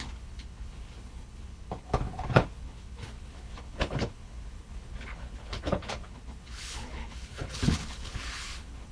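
Handling of packaging: a few scattered knocks and clunks, the loudest about two and a half seconds in, then the plastic wrapping on the fridge rustling and crinkling for a couple of seconds near the end.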